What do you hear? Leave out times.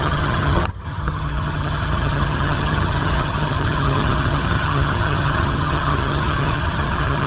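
Steady loud rush of wind and engine noise inside a skydiving jump plane flying with its door open.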